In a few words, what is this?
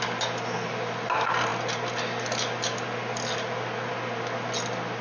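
hand tool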